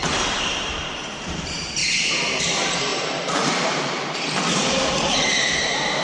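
Badminton doubles play in a large hall: shoe squeaks on the court floor, sharp racket hits on the shuttlecock and players' voices, all echoing around the hall.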